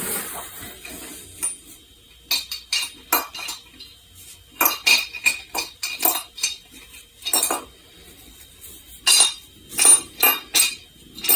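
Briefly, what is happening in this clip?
A shop rag wiping the mating surface of a Rotax engine's metal crankcase half in short, quick strokes, with light clinks of metal on the bench.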